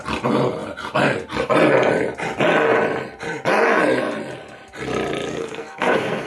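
A man imitating a lion's roar by roaring from the back of his throat into a glass oil-lamp chimney, which resonates the sound. It comes as a series of about seven rough roars and growls, each under a second long, with short breaths between them.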